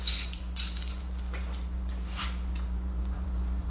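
A few scattered, irregular metallic clicks of a hand ratchet and tools being handled, over a steady low hum.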